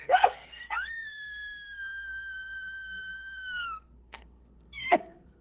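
A woman's short vocal burst, then one long, high-pitched squeal held steady for about three seconds that dips in pitch as it ends. Near the end comes a quick squeal that falls sharply in pitch.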